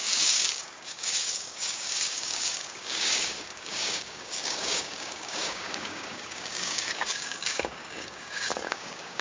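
Small beach pebbles crunching and rattling as they are scraped aside by hand, in swells about once a second, followed by a few light knocks of stone on stone near the end.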